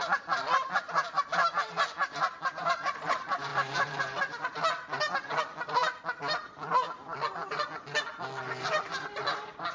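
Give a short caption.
A family of Canada geese with goslings calling: a dense, rapid run of short honks and calls.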